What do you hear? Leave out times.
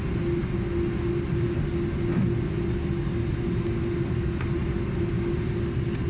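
Airbus A330 jet engines at taxi thrust heard from inside the passenger cabin: a steady rumble with a constant hum, as the airliner taxis onto the runway and lines up for takeoff.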